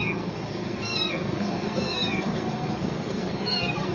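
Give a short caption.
Hungry kittens mewing again and again.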